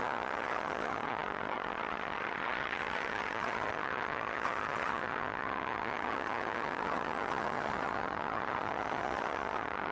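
Distant road traffic: a steady rushing noise that swells and eases every few seconds as vehicles pass.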